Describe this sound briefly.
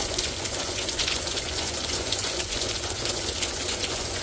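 Heavy thunderstorm rain pouring down steadily, a dense, even hiss of drops.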